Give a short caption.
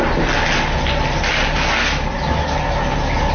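Plastic packaging crinkling and crackling as a wrapped packet of paper inserts is opened and the papers taken out.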